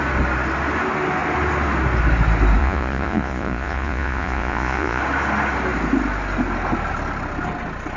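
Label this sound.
tractor engine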